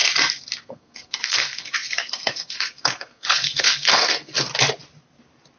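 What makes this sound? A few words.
card pack wrapper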